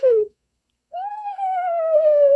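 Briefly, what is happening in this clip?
A woman imitating the eastern screech owl's whinny call with her mouth: three wavering calls, each sliding down in pitch.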